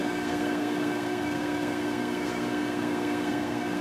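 Transformer humming steadily under load, its output loaded by a short piece of high-resistance kanthal wire while it draws a couple of amps.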